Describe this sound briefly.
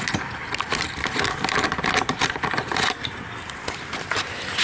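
Handling noise from a camera being lifted and moved by hand.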